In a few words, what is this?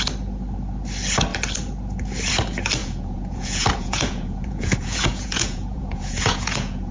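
trading cards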